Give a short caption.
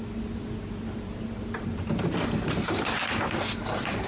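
A low steady hum.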